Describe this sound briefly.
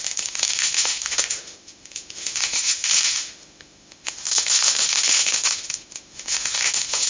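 Small plastic bags of diamond-painting drills crinkling as they are handled and sorted, in bursts with short pauses between them.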